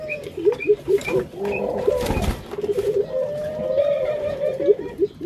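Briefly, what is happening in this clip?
Ringneck doves cooing again and again, the coos of several birds overlapping, with a few faint high chirps from smaller birds.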